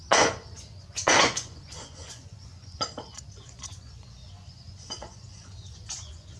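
Meat cleaver chopping pork on a thick wooden chopping block: two heavy chops about half a second and a second in, then lighter scattered taps and clicks.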